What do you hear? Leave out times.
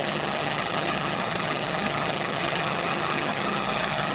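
An Airbus H145 helicopter running on the ground with its main rotor turning before lift-off. Its twin turbines and rotor make a steady sound with a high whine held throughout.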